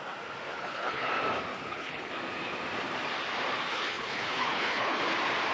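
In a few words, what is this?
jet airliner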